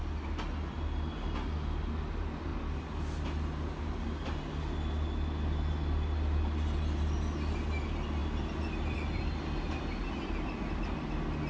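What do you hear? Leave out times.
Irish Rail 201 class diesel locomotive, its EMD 12-710 engine running with a steady low drone, as the train rolls slowly into the platform. The engine grows gradually louder as the locomotive draws near.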